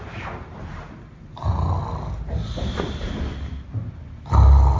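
A man snoring in his sleep: a faint breath at first, then two long, loud snores, the first about one and a half seconds in and the second near the end.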